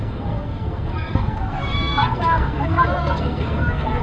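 Distant people's voices, faint and several at once, over open-air background noise.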